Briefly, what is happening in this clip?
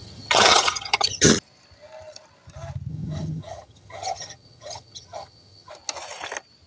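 Scale RC crawler trucks (WPL C24 pickup and MN99S Defender) climbing over rock: a thin, steady whine of the small electric motors and gearboxes, with repeated sharp scrapes and knocks as the tyres and chassis scrabble on the stone.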